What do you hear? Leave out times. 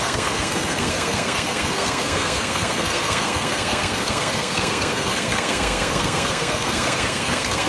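Farm irrigation pumpset engine running steadily, with a steady rushing noise over its low, even firing.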